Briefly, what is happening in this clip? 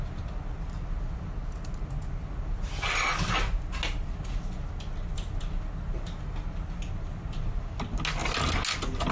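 A metal 2-in-1 lock pick working inside a brass Kwikset KW5 pin-tumbler cylinder: scattered small metallic clicks and scraping.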